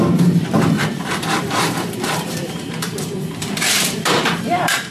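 Rustling and handling noises with scattered light clicks, a louder rustle about three and a half seconds in and a sharp snap about a second later.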